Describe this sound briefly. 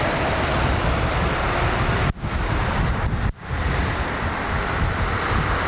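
Steady outdoor rumble of wind on a camcorder microphone, mixed with street traffic passing.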